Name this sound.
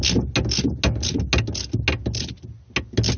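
ratchet wrench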